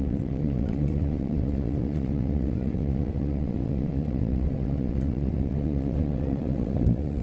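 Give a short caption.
Steady low roar of cabin noise inside a jet airliner during its descent to land.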